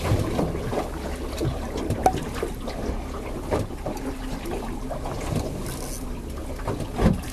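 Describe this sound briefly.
Steady wind and water noise around a small open fishing boat in rain, with frequent small clicks and knocks.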